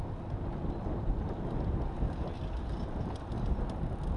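Wind buffeting the microphone of a camera riding on a moving bicycle, a steady low rumble mixed with tyre noise on asphalt.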